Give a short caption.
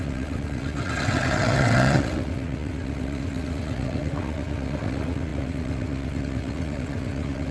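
Off-road rock-crawler buggy's engine revving hard in about four bursts as it claws up a steep dirt hill, dropping back to a steady idle between the bursts.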